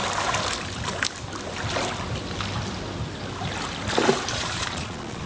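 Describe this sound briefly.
Pool water splashing and sloshing as a swimmer ducks under and kicks up into a handstand.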